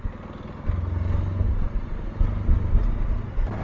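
Triumph T100 sidecar outfit's parallel-twin engine running on the move, with a heavy low rumble that comes in about a second in and comes and goes.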